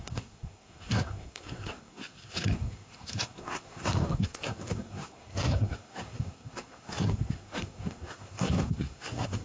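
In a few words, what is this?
hand slaps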